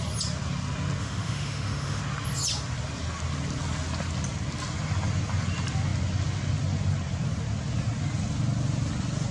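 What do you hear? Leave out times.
Infant macaque giving short, very high squeals that fall steeply in pitch, in quick clusters, as an adult macaque grabs and pins it: distress calls.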